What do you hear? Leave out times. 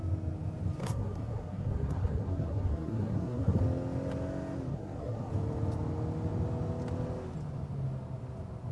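2021 Acura TLX A-Spec's 2.0-litre turbocharged four-cylinder engine pulling on the road over tyre and road noise.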